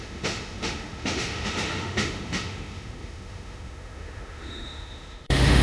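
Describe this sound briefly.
Freight train covered hopper cars rolling through a railroad diamond crossing, their wheels clacking over the crossing gaps in an irregular run of clicks over a steady rumble.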